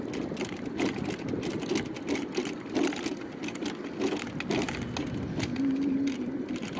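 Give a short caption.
Mobility scooter rolling along a sidewalk, its front basket and body rattling and clicking over the pavement.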